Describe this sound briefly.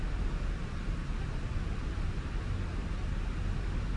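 Steady outdoor city ambience: a low rumble of distant traffic under an even hiss, with no distinct events.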